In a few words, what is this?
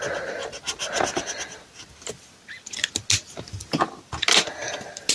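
marker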